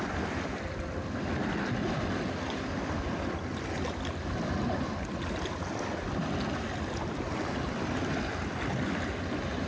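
Small waves on a calm sea lapping at a rocky shore: a steady wash of water that swells and eases gently every few seconds.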